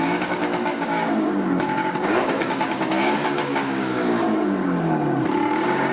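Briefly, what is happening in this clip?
A 440 two-stroke snowmobile engine fitted in a golf cart, running loud.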